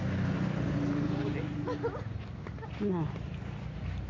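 A low, steady engine-like hum of a vehicle through the first half. About three seconds in comes a short voice sound that slides down in pitch, the loudest thing here, with a few brief vocal sounds just before it.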